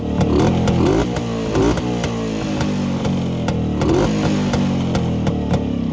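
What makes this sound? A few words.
motorcycle exhaust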